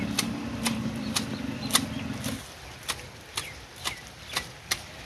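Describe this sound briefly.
Manual hedge shears snipping a ficus topiary.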